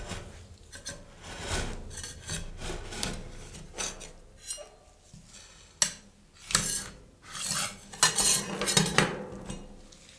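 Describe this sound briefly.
Metal spatula scraping along a frozen steel ice-cream plate, pushing a thin sheet of frozen ice cream up into a roll.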